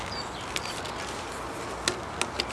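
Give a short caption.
A handful of sharp plastic clicks and knocks as black PVC pipes are pushed and twisted into their elbow connectors, over a steady outdoor hiss.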